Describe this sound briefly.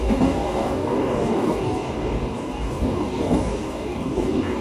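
Passenger train running at speed, heard from its rear car: a steady rumble of wheels on rails with repeated knocks as they pass over rail joints.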